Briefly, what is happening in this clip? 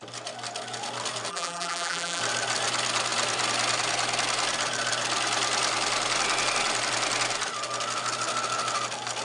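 Sewing machine stitching a straight seam line along the edge of a fabric pocket. A few light clicks come first.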